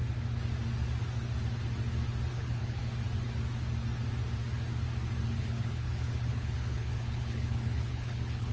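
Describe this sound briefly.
A steady low machine hum that holds at one even level throughout.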